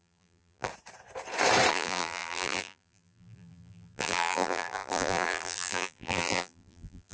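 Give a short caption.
Cardboard model-train kit boxes and a magazine handled by hand on a bed: a string of rustles, scrapes and light knocks as the packaging is picked up, turned over and set down.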